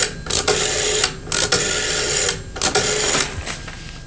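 Rotary telephone dial being turned and released, a number being dialled: about four whirring runs of rapid clicks as the dial spins back, each half a second to a second long, with short pauses between them.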